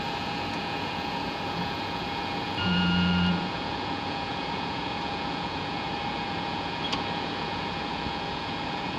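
The WDS-720 BGA rework station runs steadily, its fans and hot-air heater giving an even hiss with a constant tone. A short beep-like tone sounds about two and a half seconds in, and a faint click comes later.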